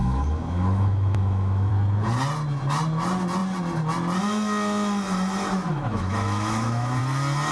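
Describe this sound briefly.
Rally car engine heard from inside the cabin.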